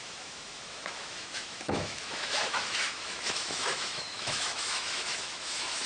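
A sharp knock about two seconds in, then repeated rubbing strokes of an oil-soaked paper shop towel wiped along a steel Land Rover axle half shaft, oiling its corroded surface.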